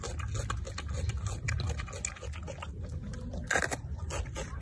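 A macaque chewing a mouthful of raw green bell pepper: many small crisp crunches, with two louder sharp crunches near the end.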